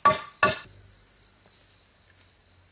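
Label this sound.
wood chopping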